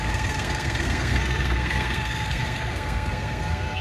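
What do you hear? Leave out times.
Diesel multiple unit train's engine idling steadily while it stands still, a low rumble with a steady hum over it.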